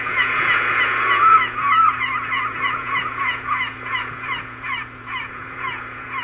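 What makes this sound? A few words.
birds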